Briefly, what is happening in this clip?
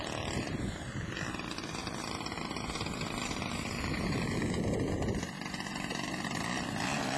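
DLE 55 single-cylinder two-stroke gas engine of a large radio-control aerobatic biplane in flight, turning a Vess 23A propeller through its stock muffler.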